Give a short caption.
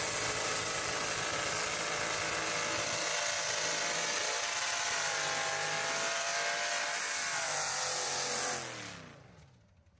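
Car engine held at high, steady revs during a burnout, over a loud rushing noise.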